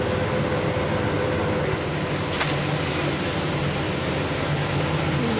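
Electric fan on top of a homemade foam-box air cooler running steadily, a constant whoosh of air with a low hum. A single sharp click a little before halfway.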